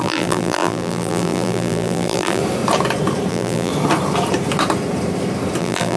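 Plastic toy kitchen utensils being set down and handled, giving about six light sharp clicks at irregular intervals, two close together near the start.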